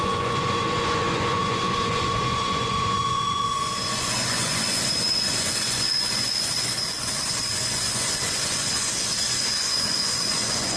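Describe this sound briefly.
Freight cars rolling past on a curve, wheels rumbling on the rails with thin steady flange squeal.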